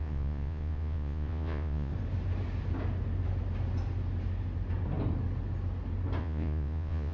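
Heavy machinery: a steady low engine rumble with irregular metallic clanks and rattles about every second or so.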